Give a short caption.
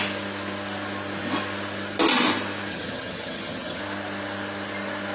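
Sharp clinks of a metal ladle against a cooking pan over a steady low hum.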